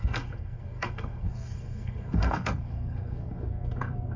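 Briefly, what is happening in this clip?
Scattered plastic clicks and knocks from fire alarm pull stations being handled, over a faint low steady hum.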